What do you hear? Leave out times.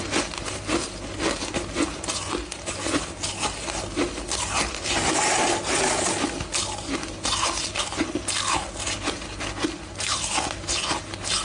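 Close-miked crunching of ice being bitten and chewed, many irregular crisp crackles. The first stretch is bites from a yellow frozen ice block.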